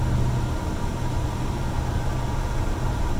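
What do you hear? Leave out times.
City transit bus running steadily at highway speed: a continuous low engine and road rumble with a faint steady whine above it.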